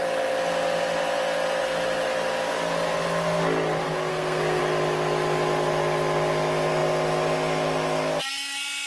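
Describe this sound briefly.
Makita router running upside down in a router table with a straight bit, cutting through a plywood board as it is pushed across: a steady motor whine with a hiss of cutting.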